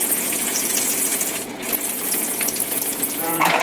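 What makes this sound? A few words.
wood lathe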